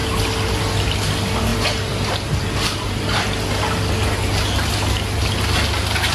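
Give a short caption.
Water circulating through marine aquarium tanks: steady trickling and splashing over a continuous low hum.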